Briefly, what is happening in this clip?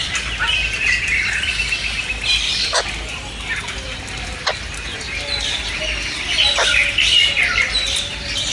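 Common blackbirds at the nest, with short chirping calls and many sharp clicks scattered throughout as the adults feed the nestlings.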